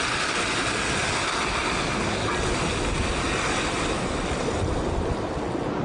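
Hot oil and fried aromatics poured from a wok into a clay pot of fish soup, setting off a loud sizzle. It starts suddenly and slowly dies away over several seconds.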